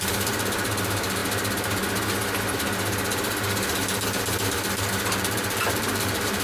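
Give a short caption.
Sony AIBO robot dog's leg servos whirring steadily as it walks, with a few sharp clicks.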